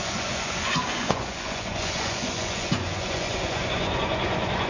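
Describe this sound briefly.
Tyre-shop noise: a steady hiss with two sharp knocks as a car wheel is rolled and set down on a tyre changer.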